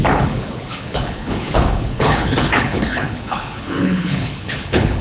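Footsteps and scattered short knocks of actors moving about a wooden stage, irregularly spaced, with a brief faint murmur of a voice about three and a half seconds in.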